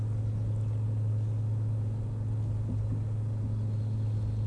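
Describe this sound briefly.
A kayak hull knocking and bumping repeatedly as it is worked through a shallow, muddy channel.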